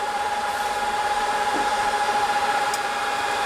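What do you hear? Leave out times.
ZC-C2 BGA rework station's hot-air heaters and blowers running while reflowing a motherboard BGA chip near peak temperature: a steady rushing air noise with a steady whine.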